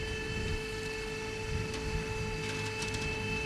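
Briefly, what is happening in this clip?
Refuelling pump running with a steady, constant whining hum while the fuel hose is brought up to the aircraft's wing tank, over an uneven low rumble.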